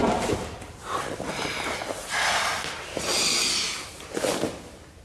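A heavy thud as a man comes down from a handstand onto a matted floor, then two long, heavy breaths as he gets his breath back from the handstand effort.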